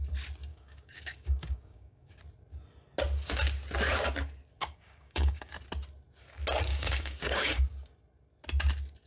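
Damp sand being scooped with a spoon and poured into a plastic 3D-printed enclosure: several irregular bursts of scraping and gritty pouring, each lasting up to about a second, with dull knocks under them.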